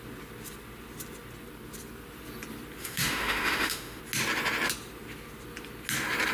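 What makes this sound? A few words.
lighter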